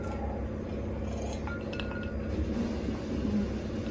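A few faint, light clinks of a glass tumbler being handled, about a couple of seconds in, over a steady low room hum.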